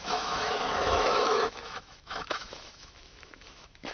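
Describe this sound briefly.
Hand ice auger drilling a fishing hole.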